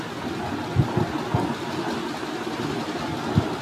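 Steady low room noise with a few soft, short low knocks from a stylus writing on a tablet: three in the first half and one near the end.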